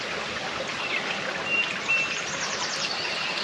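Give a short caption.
Shallow grassy stream trickling and flowing steadily.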